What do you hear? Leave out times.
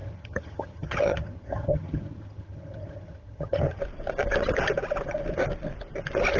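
Muffled water sloshing and whooshing picked up by an action camera in its waterproof housing just under the sea surface.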